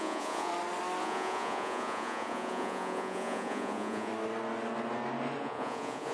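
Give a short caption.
Racing car engine revving hard on a street course, its pitch climbing and dropping back with each gear change, over and over.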